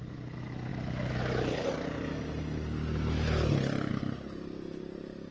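A motor vehicle drives past close by: its engine grows louder to a peak about three and a half seconds in, then drops in pitch and fades as it moves away.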